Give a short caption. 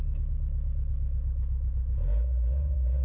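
Stock quad-tip exhaust of a 2021 Subaru WRX STI with its turbocharged 2.5-litre flat-four boxer engine, rumbling steadily as the car stands.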